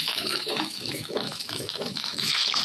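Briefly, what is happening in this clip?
Hot mustard oil sizzling and crackling in a kadai as fried kewai (climbing perch) are lifted out with a spatula.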